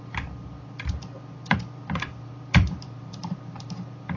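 Computer keyboard and mouse clicks: about ten separate clicks at irregular spacing, the loudest a little under three seconds in, over a faint steady hum.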